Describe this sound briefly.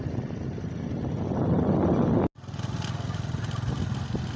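Motorcycles running along a road, heard from a moving motorcycle.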